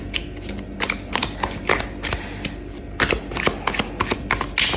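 A deck of tarot cards being shuffled by hand: an irregular run of short card flicks and slaps, with a louder slap near the end.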